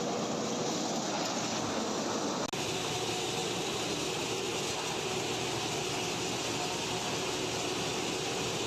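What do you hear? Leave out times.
Japanese compact rice combine harvester running at work in the paddy: a loud, steady machine noise of engine and cutting and threshing gear, with a constant humming tone. The sound shifts abruptly a few times.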